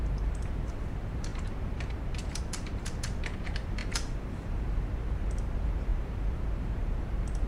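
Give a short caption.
Computer keyboard typing.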